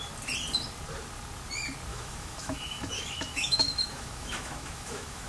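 Small songbirds chirping in short high calls and chips, scattered through and busiest from about two and a half to four seconds in, with a few sharp clicks and a low steady rumble underneath.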